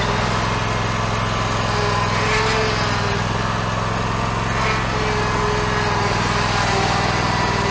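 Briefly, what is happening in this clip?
Stand-on zero-turn mower engine running steadily at a constant speed as the mower drives along.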